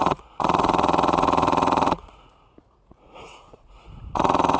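Airsoft rifle firing full-auto bursts: a short burst, then a longer one of about a second and a half, and another starting near the end. Each burst is a fast, even rattle of shots.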